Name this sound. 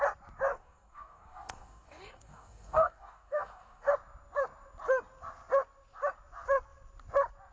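dog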